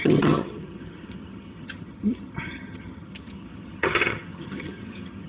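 Small metal clicks and taps of screwdriver bits and a magnetic bit holder being handled at the cordless screwdriver's nose, the loudest clicks about a third of a second in and about four seconds in.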